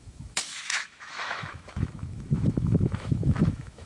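A single small-calibre scoped rifle shot: one sharp crack about half a second in, a second softer crack just after it and a short trailing tail. From about two seconds in, a run of low knocks and rustling close to the microphone.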